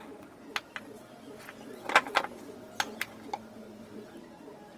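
Sharp light clicks and taps of a steel rule and pen being handled and set down on a plywood jig while marking out, about eight in all, the loudest pair a little after two seconds in.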